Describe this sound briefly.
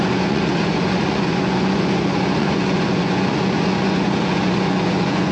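Steady in-cabin drone of a de Havilland Beaver's nine-cylinder Pratt & Whitney R-985 radial engine and propeller in cruise flight.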